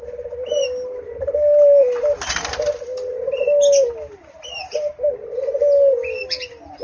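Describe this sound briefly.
Doves at the nest while a Barbary dove crop-feeds a spotted dove chick.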